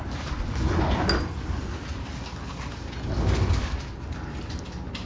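Hands fitting a plastic propeller and spinner onto an RC plane's motor shaft: rubbing and small clicks, with two louder stretches of handling noise, one about a second in and one about three and a half seconds in.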